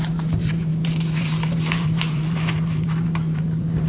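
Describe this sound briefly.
Handling of a wallet phone case.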